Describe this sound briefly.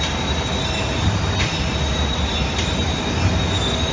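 Four-layer paper laminating machine running, a steady low rumble with a constant high-pitched whine over it and a few faint ticks.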